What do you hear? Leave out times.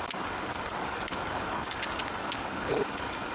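Bolt cutters snapping through bicycle wheel spokes one after another.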